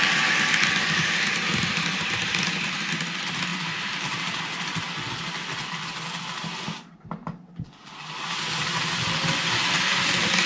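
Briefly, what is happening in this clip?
N-gauge model of a JR 103 series commuter train running along the layout track: a steady whir of its small motor and wheels on the rails, louder as the cars pass close.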